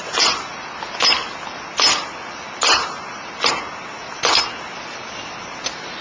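Six sharp knocks or thuds, evenly spaced a little under a second apart, stopping about four and a half seconds in.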